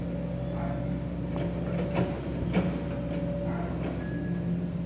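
Diesel engine of a Kobelco SK140 long-reach excavator running steadily under load, with several sharp metallic knocks and clanks as the arm and bucket work; the loudest knocks fall a little over two seconds in and again just before the three-second mark.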